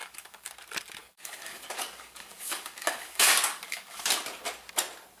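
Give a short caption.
Plastic Nerf toy blasters being loaded and primed: many sharp plastic clicks and clacks from pump slides, priming handles and clips, coming in separate clusters.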